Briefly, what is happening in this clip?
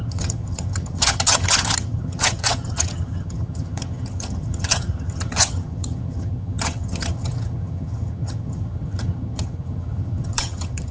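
Plastic puzzle cube being twisted by hand: sharp, irregular clicks and clacks as the layers turn and snap into place.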